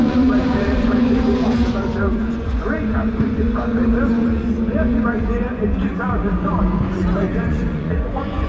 Silverstone Circuit, Towcester, UK - british motorcycle grand prix 2019 ... moto two ... fp3 ...
britsish motorcycle grand prix 2019 ... moto two ... free practice three ... maggotts ... lavalier mics clipped to bag ...